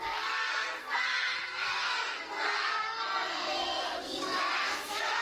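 A class of young schoolchildren calling out together in loud, rhythmic phrases, many high voices at once.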